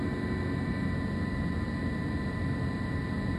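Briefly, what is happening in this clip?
CNC milling machine cutting a Timascus titanium pocket clip under flood coolant: a steady spindle whine with several high tones over a noisy hiss of cutting and coolant spray.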